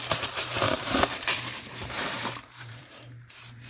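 Crinkling and rustling of packing material as a cardboard shipping box is handled and tilted. It is busy for about the first two and a half seconds, then quieter.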